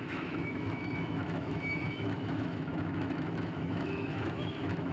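Chura (flattened rice) machine running with a loud, steady mechanical rumble while hot roasted paddy is fed into it by hand to be beaten into flakes.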